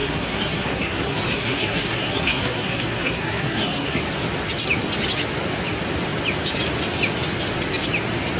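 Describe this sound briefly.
Waterfall rushing steadily.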